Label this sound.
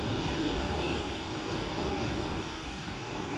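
jet engine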